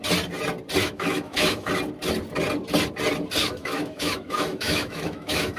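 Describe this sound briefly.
A block of ice, wrapped in cloth, shaved by hand on a wooden ice-shaver box.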